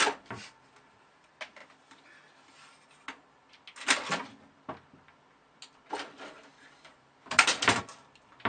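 A cat leaping up and scrabbling its claws against a computer tower case, in several short bursts of knocks and scrapes, the loudest cluster near the end.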